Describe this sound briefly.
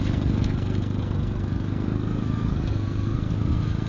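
Side-by-side UTV engine running steadily while it tows a small trailer loaded with barn wood.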